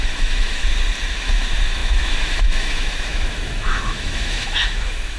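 Surf breaking and washing over the rocks below, a steady hiss, with wind buffeting the microphone in a low rumble.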